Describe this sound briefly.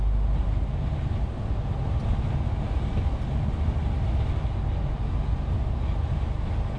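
MAN TGX 470 truck's diesel engine running under way, heard from inside the cab as a steady low rumble with road noise.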